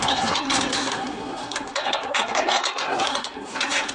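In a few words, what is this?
ratchet strap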